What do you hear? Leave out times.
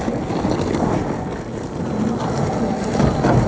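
Scale RC truck's electric drivetrain whining, the pitch rising and falling with the throttle.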